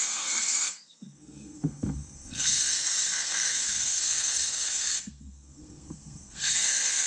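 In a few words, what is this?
air blow gun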